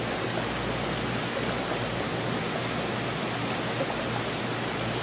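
Steady rushing of water, as from an aquarium's filtration and circulation, with a faint low hum from the pump underneath.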